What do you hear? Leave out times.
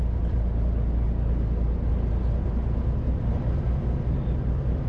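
Passenger ferry's diesel engine running steadily under way: a constant low drone with wind and water noise over it.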